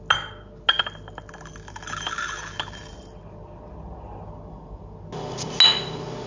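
A marble mortar clinks twice against a ceramic dish, then ground pepper pours out of it and patters into the dish for about two seconds. After a short lull, a small ceramic bowl gives one sharp clink, the loudest sound.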